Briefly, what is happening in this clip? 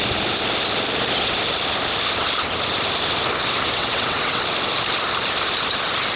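Small battery-powered hand whisk running steadily in cake batter in a paper cup.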